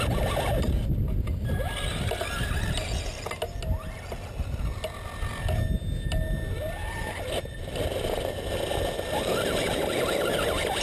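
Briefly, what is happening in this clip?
Axial Wraith RC rock crawler's 27-turn brushed electric motor and geared drivetrain whining, rising and falling in pitch with the throttle as it crawls over rocks. A low rumble of wind on the microphone runs underneath.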